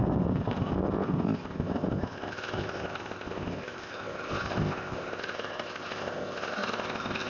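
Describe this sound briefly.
Outdoor crowd commotion with wind buffeting the phone's microphone, scattered knocks and shuffles, and a faint steady low hum underneath.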